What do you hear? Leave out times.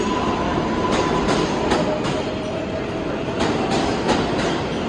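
R188 subway train moving through the station.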